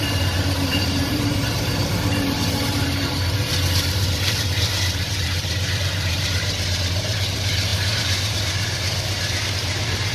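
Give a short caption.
Diesel locomotive of a Vale iron-ore train approaching, its rumble growing.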